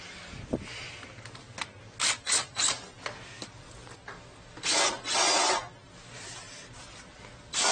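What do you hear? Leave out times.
Drain cleaning cable being worked in a kitchen drain pipe: scattered scrapes and knocks.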